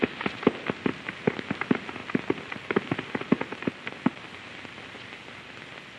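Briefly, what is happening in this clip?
Horses' hooves clopping on a dirt street.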